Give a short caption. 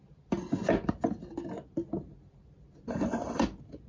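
Small wooden tabletop easel being handled and a wooden board set onto it: a few light wooden clicks.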